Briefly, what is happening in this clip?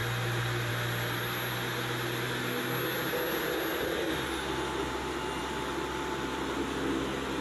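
Dyson V11 Torque Drive cordless stick vacuum running steadily in auto mode, which adjusts suction to the floor type: a motor hum with a high whine.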